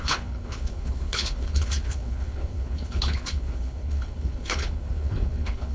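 Scattered light clicks and ticks as an airsoft PEQ-15 laser unit is slid and nudged along a Picatinny rail to set its position, with a low steady hum underneath.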